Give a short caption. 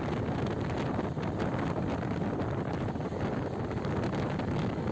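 Wind rushing over the microphone of a rider on a motorcycle at around 60 km/h, loud and steady, with the bike's engine running underneath.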